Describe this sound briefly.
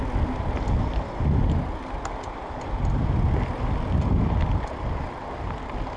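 Mountain bike descending a rough dirt singletrack trail: a jolting rumble of tyres and frame over the bumps, with wind buffeting the microphone and a few sharp knocks.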